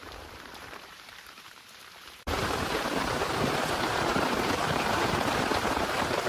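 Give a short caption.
Steady rain falling.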